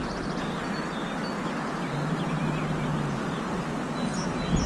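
River water rushing steadily, with small birds chirping over it and a few short high peeps near the end.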